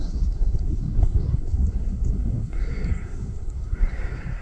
Parco del monte Pellegrino Palermo (ROMANSOUND)
pecorella e montone al pascolo (edirol r-09hr)